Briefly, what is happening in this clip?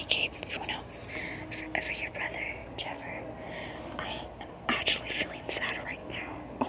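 A person whispering in short phrases with brief pauses between them.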